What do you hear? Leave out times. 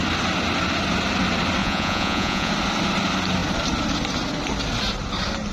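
Diesel engine of a loaded Mitsubishi Fuso tandem-axle dump truck working under load as it pulls through deep mud.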